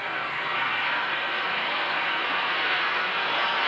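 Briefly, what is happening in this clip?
Boeing 747-400F freighter's four turbofan engines on a landing pass.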